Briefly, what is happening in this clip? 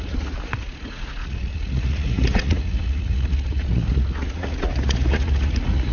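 Mountain bike riding down a dirt singletrack: a continuous low rumble of tyres over dirt and roots, with frequent clicks and rattles from the bike as it goes over bumps.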